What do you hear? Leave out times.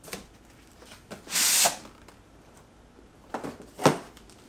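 Unboxing handling noise.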